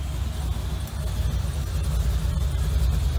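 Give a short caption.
A low rumble.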